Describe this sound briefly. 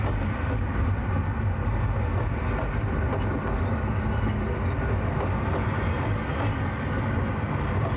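Loud, steady rumbling noise with no separate bangs or pops.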